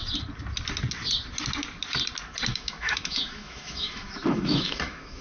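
Irregular run of light metallic clicks and rattles as a bicycle chain and rear hub-motor wheel are worked back into place, then two knocks about half a second apart near the end. Birds chirp throughout.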